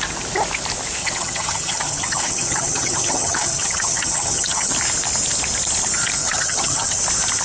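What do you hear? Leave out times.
A litter of young puppies lapping and slurping puppy formula from a metal pan, a busy run of small wet clicks.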